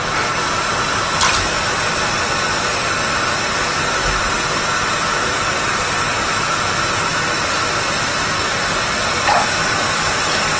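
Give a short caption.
Bathtub tap running into shallow bath water, a steady splashing hiss.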